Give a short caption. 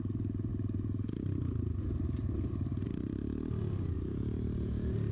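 Kawasaki KLX pit bike's small four-stroke single-cylinder engine idling steadily.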